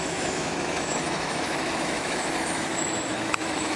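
Steady street noise from road traffic, an even hiss with no single event standing out, and one brief click near the end.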